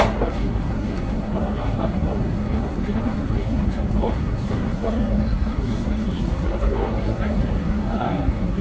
Sounds of the restaurant onboard of a Caledonian MacBrayne ferry to the Isle of Islay.
Recorded with a Sound Devices MixPre-6 mkII and a pair of stereo LOM Uši Pro.